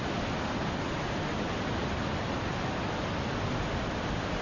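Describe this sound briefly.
Steep mountain waterfall cascading over boulders, a loud, steady rush of water.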